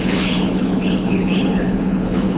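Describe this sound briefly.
Midea mini rice cooker boiling under its glass lid: a steady low hum over a rough bubbling noise, with a few short chirps and clicks now and then.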